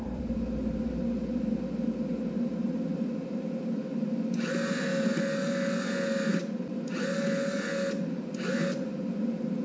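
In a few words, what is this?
wire feeder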